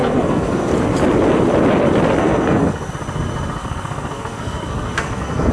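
Wind buffeting the microphone of a moving camera, a gusty low rumble that drops off about two and a half seconds in.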